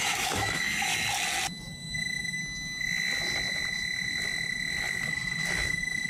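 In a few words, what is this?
RC car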